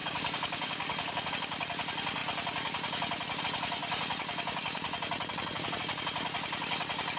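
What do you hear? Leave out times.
Portable diesel-powered circular sawmill ripping a teak log: the engine runs steadily under load while the large saw blade cuts along the wood. The sound stays even and unbroken throughout.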